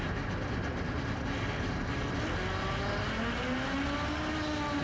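Heavily loaded truck's engine revving under strain as it climbs the slope onto the ferry, its pitch rising over a couple of seconds from about halfway in, then easing back near the end.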